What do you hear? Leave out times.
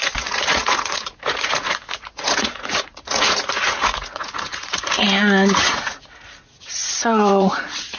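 Clear plastic zip-top bag crinkling and rustling as it is pulled open and a stack of papers and fabric is slid out of it and handled, with two brief murmured words late on.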